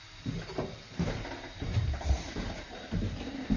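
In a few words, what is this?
footsteps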